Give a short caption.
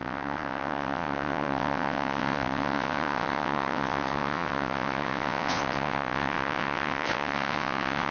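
Street traffic going by.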